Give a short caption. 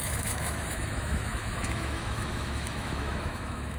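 Steady low rumble of vehicles running at a gas station.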